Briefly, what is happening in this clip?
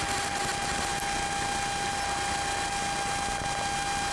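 Shallow stream water rushing steadily over a fallen log and rocks, an even hiss with a thin steady whine over it.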